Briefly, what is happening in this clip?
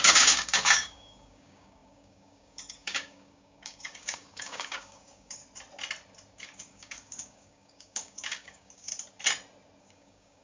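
Metallic clicking and scraping from a lever-lock impression pick being worked in the keyhole of a CR 6+6 lever mortise lock, the steel tool clicking against the lock's levers.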